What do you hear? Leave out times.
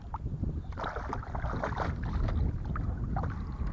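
Wind rumbling on the microphone, with scattered light clicks and taps over it.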